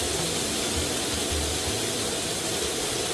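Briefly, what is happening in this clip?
Steady rushing noise of an amphibious light-sport flying-boat trike in flight, heard from a camera mounted on its strut: wind over the microphone with the pusher engine and propeller running underneath.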